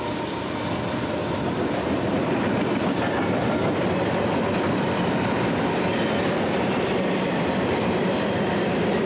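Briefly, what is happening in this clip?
CSX double-stack container train passing close by, its well cars' wheels rumbling and clattering on the rails in a loud, steady roll.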